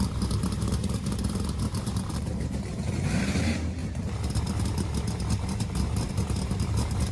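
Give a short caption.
Turbocharged drag race car engine running and revving through a burnout and staging: a steady engine drone.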